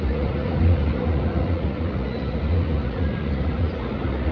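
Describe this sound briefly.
Steady low rumble of outdoor city ambience, with no distinct bangs.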